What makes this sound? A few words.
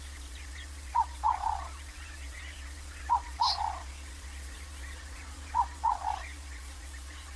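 animal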